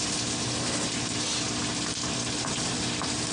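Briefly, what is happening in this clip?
A steady hiss from a saucepan of nearly boiling broth on a gas burner. A metal spoon scrapes toasted rice off a skillet into the pot, with several light clicks of spoon on pan.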